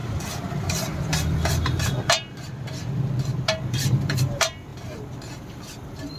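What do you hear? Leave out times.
Metal spatula scraping and clacking on a flat iron griddle as an omelette is cut and worked.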